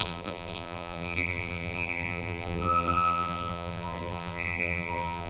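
Shelter dogs whining, a string of high, steady whines at different pitches, with a couple of sharp clicks about half a second in.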